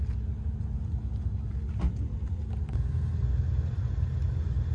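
Car engine idling with a steady low rumble, and a short click about two seconds in.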